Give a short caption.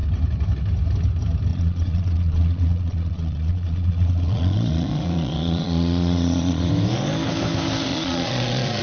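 Turbocharged Ford Fairmont station wagon's engine idling loudly.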